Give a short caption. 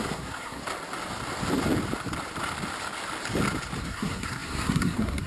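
Wind rushing and buffeting over an action camera's microphone while skiing downhill, mixed with the scrape of skis on packed snow.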